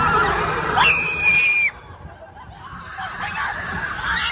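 Riders screaming on the Matterhorn Bobsleds roller coaster: a long held scream, then a higher rising scream about a second in, over a low rumble. The sound drops abruptly about two seconds in, leaving quieter wavering cries and a fresh shriek near the end.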